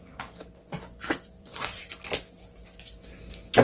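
Tarot cards being shuffled by hand: soft, irregular flicks and taps of the cards, with a louder one near the end.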